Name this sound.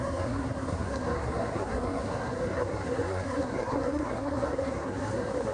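freight train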